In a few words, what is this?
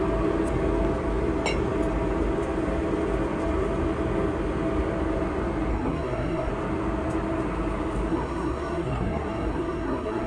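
ventilation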